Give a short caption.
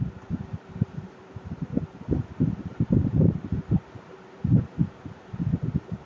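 Stylus writing on a tablet screen, picked up as an irregular run of short, dull low knocks and thuds as the pen touches down and strokes. A faint steady hum sits underneath.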